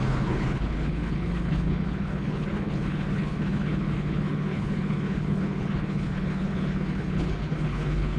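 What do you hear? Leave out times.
New Holland TD75 tractor's diesel engine running steadily, heard from inside the cab while it drives the hydraulics that tip the grain trailer. Its note shifts a few times.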